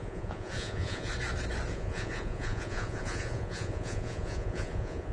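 Felt-tip marker scribbling on a white board: faint, quick scratchy strokes of the tip rubbing across the surface, several each second.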